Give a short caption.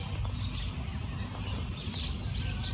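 Birds chirping over the low, steady rumble of a distant diesel train approaching slowly.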